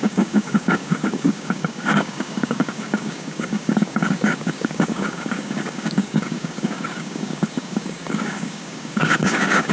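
Irregular rattling and knocking of a camera being jostled as it moves along a rough asphalt lane, with a louder stretch of noise about nine seconds in.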